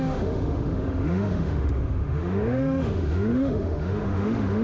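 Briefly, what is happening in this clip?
Polaris mountain snowmobile's two-stroke engine revving hard while riding deep powder.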